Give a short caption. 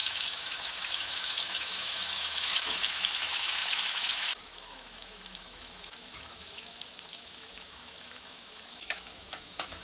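Soya bean tofu pieces hitting hot oil in an aluminium pan.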